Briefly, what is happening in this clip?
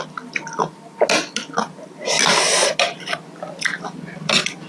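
A person chewing a mouthful of shredded green papaya salad close to the microphone: many small wet crunches and mouth clicks.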